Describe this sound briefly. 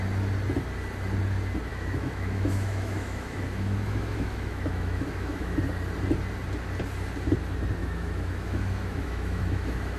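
Isuzu Forward truck's diesel engine idling, heard from inside the cab, with a thin steady whine over its low hum. Scattered light clicks and knocks come from the manual gear lever being worked through the gears, which go in without snagging.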